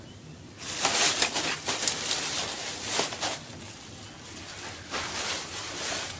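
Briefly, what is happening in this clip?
Rustling and handling noise from things being picked up and put away, in several bursts.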